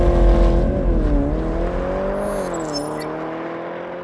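Car engine revving, its pitch rising and dipping several times, then fading away over the last couple of seconds.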